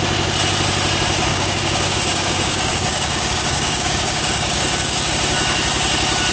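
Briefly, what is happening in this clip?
Large band sawmill running steadily as a long teak beam is fed through the blade. A constant droning hum with a fine, even low pulse carries a steady high whine over it.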